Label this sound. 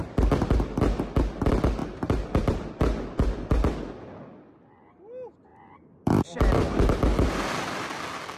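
fireworks cake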